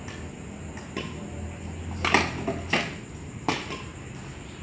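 Badminton rackets striking a shuttlecock during a rally: a string of sharp thwacks, the loudest a little over two seconds in, followed by two more at roughly second-long gaps.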